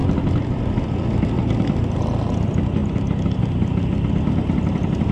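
Vintage Vespa scooter's two-stroke engine running steadily as it is ridden along at an even pace, picked up by a camera mounted on its handlebar.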